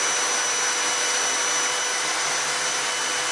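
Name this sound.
angle grinder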